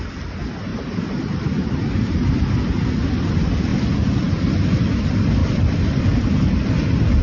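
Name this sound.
floodwater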